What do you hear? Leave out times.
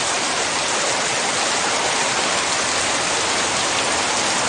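Torrential rain pouring down in a steady, dense hiss with no let-up.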